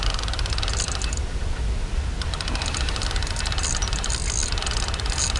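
Spinning reel being cranked to wind in fishing line, a rapid even ticking from its gears. It runs for about a second and a half, pauses, then goes on for about three and a half seconds more.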